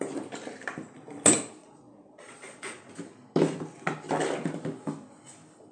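Yellow plastic housing and metal parts of a DeWalt DWD502 drill being handled and set down on a hard bench while it is taken apart: scattered clicks and knocks, a sharp click about a second in, and a run of knocks and rattles around three and a half to four and a half seconds in.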